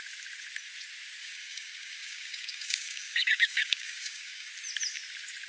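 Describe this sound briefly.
Small birds (golden-crowned sparrows, dark-eyed juncos, spotted towhee) feeding on seed scattered over gravel.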